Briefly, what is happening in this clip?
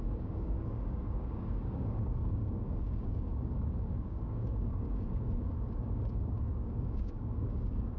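Car road and engine rumble heard inside the cabin throughout.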